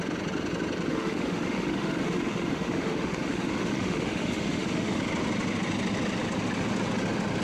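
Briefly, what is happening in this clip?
CFR Class 60 diesel-electric locomotive pulling a passenger train out of a station.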